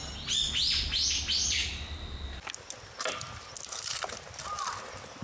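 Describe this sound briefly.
Birds chirping and calling, with scattered sharp clicks and knocks throughout.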